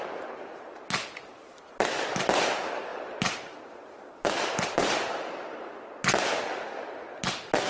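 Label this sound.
firework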